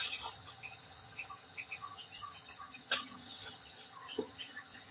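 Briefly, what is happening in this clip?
Steady high-pitched chorus of tropical insects, with a few scattered knocks over it.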